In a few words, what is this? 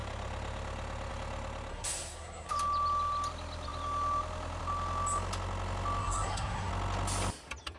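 tractor engine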